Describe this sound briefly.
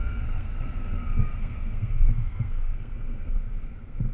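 2008 Kawasaki Ninja 250R's parallel-twin engine running at low speed, with wind buffeting the microphone.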